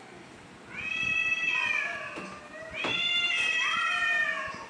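Two cats yowling at each other in a fight standoff: long, drawn-out, wavering yowls that rise and fall in pitch, one starting about a second in and a longer one about three seconds in, with the two voices overlapping.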